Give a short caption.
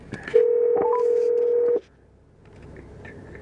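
Ringback tone of an outgoing phone call on speaker.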